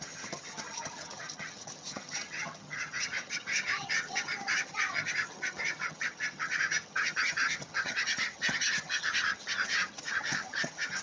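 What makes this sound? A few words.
duck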